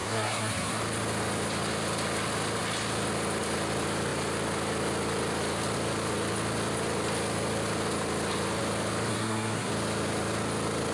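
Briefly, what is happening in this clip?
Esteban 9-in-1 multi-purpose chopper/shredder running steadily under load, its engine driving the cutters as leafy green plants are fed in and shredded.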